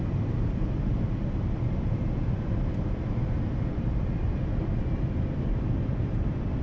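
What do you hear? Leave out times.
Steady low rumble of airflow and engines inside the cabin of an Airbus A350-900 on approach, with a faint steady hum.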